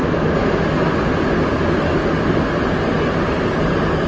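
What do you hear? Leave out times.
MR-73 rubber-tyred metro train running at steady speed through a tunnel, heard from inside the car: a constant rumble with a steady hum in it and no change in pace.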